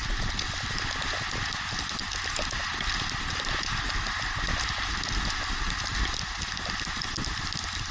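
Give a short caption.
A sled dog team running on a snow trail, many paws pattering in a quick uneven rhythm over a steady hiss.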